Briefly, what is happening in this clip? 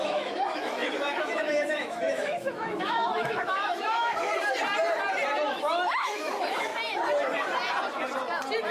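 Crowd chatter: many people talking over one another in a large room.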